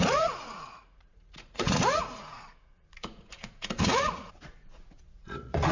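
Impact wrench run in four short bursts about two seconds apart, each a hammering clatter with the motor's pitch rising and then falling, on the lug nuts of a wheel being changed.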